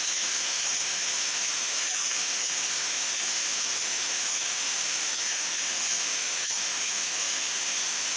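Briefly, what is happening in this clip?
Bite-sized chicken pieces frying in oil in a skillet, a steady sizzle.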